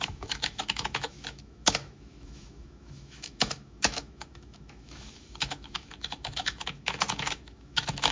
Several Typing Sounds.
Recorded with iPhone SE 2nd Gen